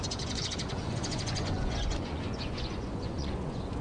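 Birds chirping in quick repeated high notes, thickest in the first two seconds, over a steady low outdoor rumble.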